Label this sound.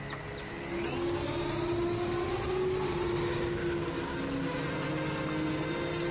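quadcopter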